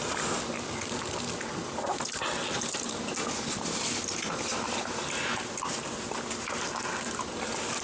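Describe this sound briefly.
Close-miked eating: chewing of fufu and meat with soup, full of small wet mouth clicks and smacks.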